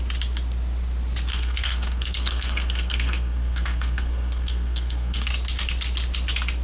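Typing on a computer keyboard: several quick runs of keystrokes separated by short pauses.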